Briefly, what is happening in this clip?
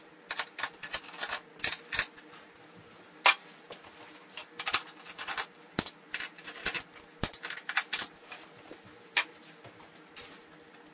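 Many irregular sharp clicks and snaps, often in quick clusters, as a screwdriver and hands work at the edge of an opened flat-screen TV's metal frame and plastic parts. A faint steady hum lies underneath.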